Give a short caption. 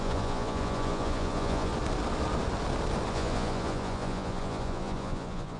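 Mazda MX5's four-cylinder engine running hard at race speed.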